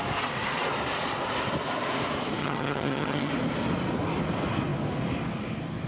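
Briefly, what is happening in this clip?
English Electric Canberra PR9's twin Rolls-Royce Avon turbojets running during a display pass: a steady jet roar.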